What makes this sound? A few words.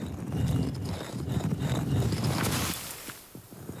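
stone grinding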